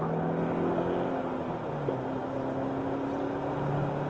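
Honda Accord Type-S wagon's engine running at a steady cruise, with a constant drone that shifts slightly in pitch, under tyre hiss from the wet road, heard from inside the cabin.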